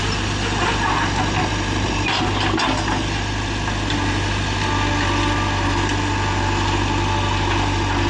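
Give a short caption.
JCB 3DX backhoe loader's diesel engine running steadily under load as the backhoe digs and dumps soil.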